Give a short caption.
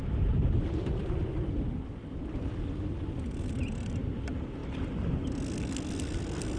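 Fishing boat's engine running, with wind buffeting the microphone and water rushing past the hull; the engine's pitch rises and falls.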